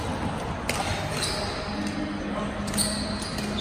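Badminton rally: a racket strikes the shuttlecock with a sharp crack about a second in and again about three seconds in, with sneakers squeaking briefly on the court floor after each hit.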